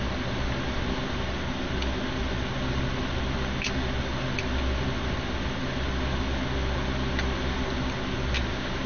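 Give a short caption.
A steady low machine hum, with a few light clicks and taps as small metal and plastic toy-van parts are handled and fitted together.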